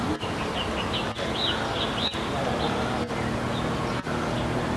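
Outdoor wetland ambience: a steady low hum under a noise bed, with a few faint high chirps from small birds about a third of the way in.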